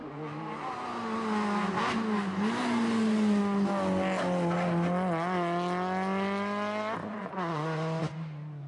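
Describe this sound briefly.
Rally cars at full speed on a tarmac stage, one after another: engines revving hard and climbing through the gears, the pitch dropping back at each upshift, with sudden jumps in sound as one car gives way to the next.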